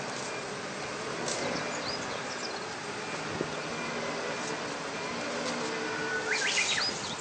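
Farm tractor's diesel engine running steadily as the tractor moves slowly along a dirt track. Birds chirp briefly near the end.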